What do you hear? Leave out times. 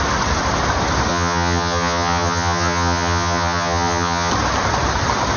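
Heavy rain falling steadily: an even, unbroken hiss of many drops, with no thunder in this stretch.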